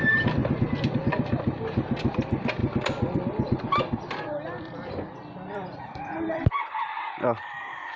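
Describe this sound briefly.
Motor scooter engine running, its beat slowing into spaced-out pulses as the scooter coasts down, with roosters crowing.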